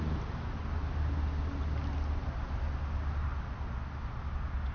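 Steady low rumble throughout. Near the end comes a brief burst of sharp splashing as a small tarpon thrashes at the side of the kayak.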